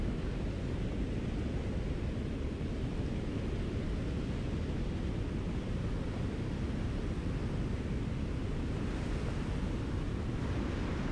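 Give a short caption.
Rushing whitewater and water pouring over a low dam spillway, with wind buffeting the microphone.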